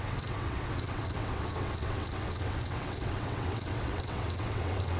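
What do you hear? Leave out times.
A cricket chirping steadily.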